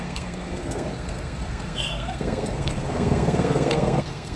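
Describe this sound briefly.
Steel chain links clinking and clicking as an opened link is squeezed shut with pliers.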